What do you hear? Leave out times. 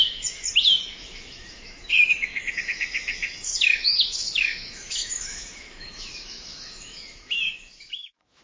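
Birds singing.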